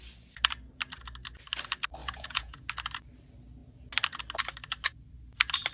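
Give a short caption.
Close-up crackling and squishing of hands working product through wet hair and over skin, in irregular bursts with short pauses.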